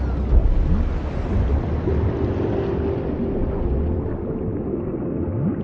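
Underwater ambience: a steady low rumble with gurgling and a few faint gliding tones, and a single thump about half a second in.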